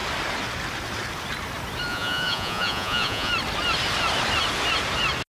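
Surf breaking on a beach, a steady wash of waves, with birds calling in short repeated calls from about two seconds in, one held a little longer than the rest. The sound cuts off suddenly just before the end.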